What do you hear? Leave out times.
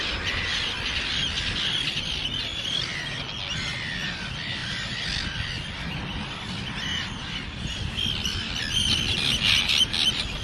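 A breeding colony of Arctic terns calling.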